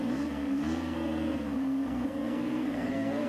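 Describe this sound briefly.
Car engine running.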